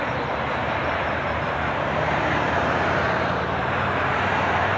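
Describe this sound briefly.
Vehicles of a police escort procession passing on a wet highway: a steady engine drone over tyre hiss.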